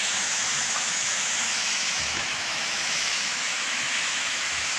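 High-pressure jet of cold water from a burst underground water main shooting up into the air and coming down as spray: a steady, loud hiss.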